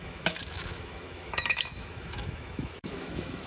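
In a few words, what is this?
hammer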